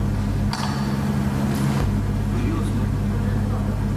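Steady electrical mains hum through the sound system, a low buzz that is about as loud as the lecture speech. About three-quarters of a second in there is a faint rustle, and the deepest part of the hum drops out for about a second before returning.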